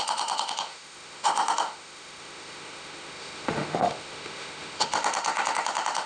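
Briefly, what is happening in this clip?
Hand engraving on a silver sheet bedded in pitch.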